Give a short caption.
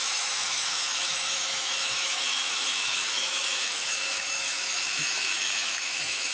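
A sheep being shorn: shears cutting through its thick fleece with a steady, scratchy rasping.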